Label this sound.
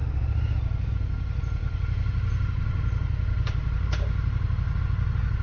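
motorcycle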